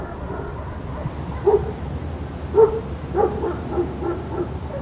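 A dog barking and yipping in a run of short barks, the first about one and a half seconds in and the rest coming quickly through the middle, over a steady low hum.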